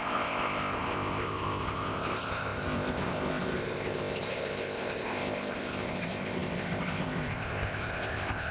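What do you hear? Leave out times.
Heavy diesel tractor engines running steadily, with the engine note changing abruptly several times.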